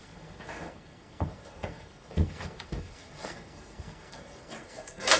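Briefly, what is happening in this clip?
Scattered knocks and clatter of plastic feed cups and a wire rabbit cage being handled and set down.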